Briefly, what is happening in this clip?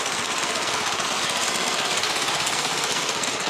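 VST Shakti 130 DI power tiller's single-cylinder diesel engine running hard under load while tilling the soil, a steady fast knocking clatter.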